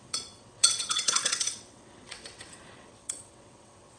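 A single light click, then a quick rattle of sharp clinks with a bright ringing for just under a second: a paintbrush knocked and rattled against a hard container, as when rinsing or tapping it out between colours.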